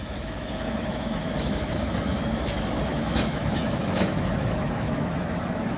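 Automatic brass valve-ball machining machine running: a steady mechanical hum with a constant tone, and a run of sharp clicks in the middle as it works the balls.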